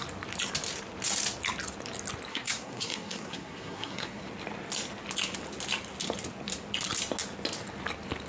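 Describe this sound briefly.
Close-miked eating sounds of masala-fried hard-boiled eggs being bitten and chewed, with frequent irregular sharp mouth clicks and smacks.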